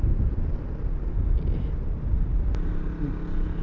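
Wind buffeting a motorcycle-mounted microphone while a single-cylinder KTM RC sport motorcycle cruises at about 40–60 km/h, with a steady engine hum coming through about three seconds in and one sharp click shortly before.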